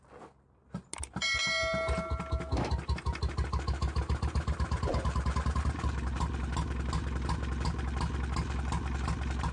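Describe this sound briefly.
A 1.5 hp Petter M type single-cylinder hopper-cooled petrol stationary engine being started for the first time after a barn find.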